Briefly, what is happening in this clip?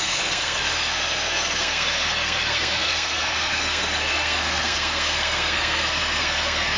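Vertical band saw cutting small teak logs fed by hand: a steady sawing noise from the blade over the low hum of its motor.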